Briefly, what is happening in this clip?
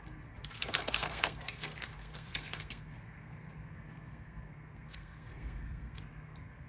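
Paper sticker sheets being handled and stickers peeled off them: two short spells of crackly rustling and crinkling, over a low steady hum.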